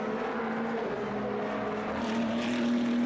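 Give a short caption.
Hypercar endurance prototype race cars, a Porsche 963 among them, passing on track. Several engine notes overlap, each falling as the car slows and rising again as it accelerates away, a few times over.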